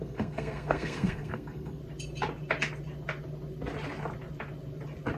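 Sliced vegetables being handled and packed into a glass jar by hand: soft, irregular rustles and light clicks, over a low steady hum.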